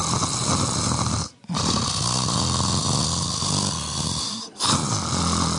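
A man imitating loud snoring into a handheld microphone: long snores with two short breaks between them.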